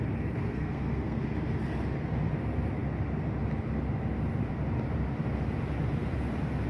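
Steady low rumble with a faint constant hum: the open-deck noise of a cruise ship as it docks. No single event stands out.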